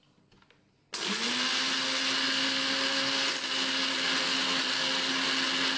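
Electric mixer grinder switched on about half a second in, its motor spinning up with a quick rising whine and then running steadily at full speed while its stainless-steel jar grinds Oreo biscuits to powder.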